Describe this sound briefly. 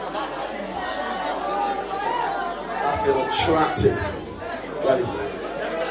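Many people talking at once, an indistinct hubbub of conversation filling a room.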